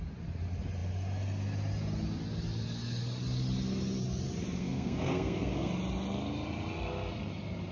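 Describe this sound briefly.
LS-swapped Pontiac Bonneville's V8 rumbling.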